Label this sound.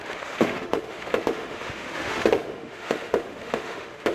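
fireworks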